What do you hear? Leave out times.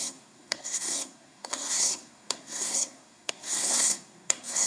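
A small hand-held sharpening stone stroked along the edge of a Solingen steel scissor blade, honing it.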